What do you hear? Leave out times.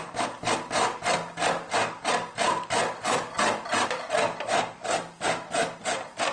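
Carrots being grated on a box grater's metal plate: fast, continuous rasping strokes that cut off suddenly.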